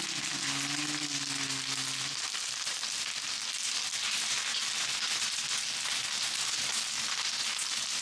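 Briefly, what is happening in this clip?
Stir-fried flat rice noodles with beef sizzling and crackling in a hot frying pan.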